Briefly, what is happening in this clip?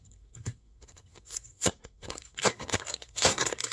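Glossy slime being squished and stretched by hand, giving sticky crackling and clicking sounds in two bouts, the first longer and louder.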